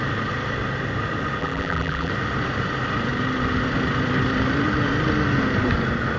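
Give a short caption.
Motorcycle running along on the move, with a steady rush of wind and road noise over the microphone.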